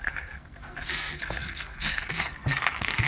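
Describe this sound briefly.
Rattle insert inside a crocheted giraffe baby toy rattling as the toy is picked up and turned over in the hands.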